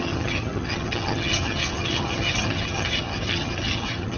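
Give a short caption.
A small metal spoon stirring dry yeast into liquid in a metal bowl, scraping against the bowl in quick, continuous strokes.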